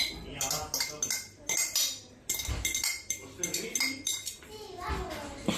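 A utensil clinking and knocking against a mixing bowl in quick, irregular strokes, about three a second, as mashed potato is worked into almond flour and sugar for panellets dough.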